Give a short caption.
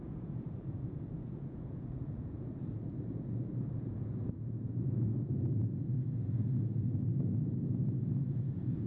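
Automatic car wash machinery heard from inside the car's cabin.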